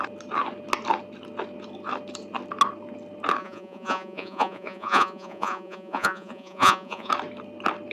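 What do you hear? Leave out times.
Close-up wet chewing and biting of a chalk paste with marshmallow inside.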